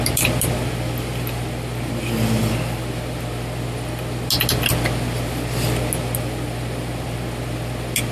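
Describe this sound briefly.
Computer keyboard typing in a few short bursts of keystrokes, with a few separate clicks, over a faint steady low hum.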